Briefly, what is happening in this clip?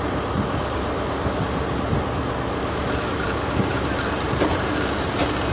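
ScotRail Class 158 diesel multiple unit rolling past along the platform: a steady rumble of its underfloor diesel engines and wheels on the rails, with a few faint clicks now and then.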